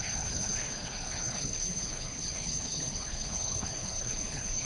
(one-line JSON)
{"title": "Ubud, Gianyar, Bali, Indonesia - Balinese Tree Frogs in the Rain", "date": "2010-01-07 06:00:00", "description": "early morning frogs in the rain, off the porch of a very quiet hotel on the outskirts on Jl Raya in the neighborhood of Ubud, Bali. recorded on Sony minidisc recorder MZ-NH1.", "latitude": "-8.52", "longitude": "115.26", "altitude": "184", "timezone": "Asia/Makassar"}